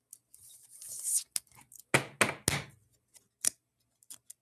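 A trading card being slid into a rigid clear plastic top loader: a scraping slide about a second in, then several sharp plastic clicks and taps as card and holder are handled.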